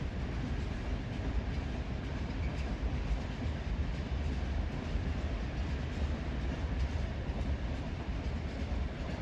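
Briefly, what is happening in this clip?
Class 66 diesel locomotive running as it passes at the head of a coal train.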